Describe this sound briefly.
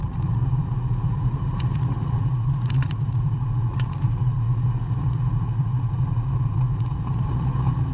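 ATV engine running steadily under way on a dirt trail, with a few short, sharp knocks.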